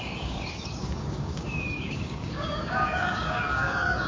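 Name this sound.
rooster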